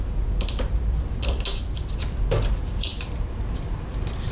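Hands pressing parts into a 3D-printed plastic laptop case, making a handful of sharp, irregular plastic clicks and taps. The loudest click comes about three seconds in.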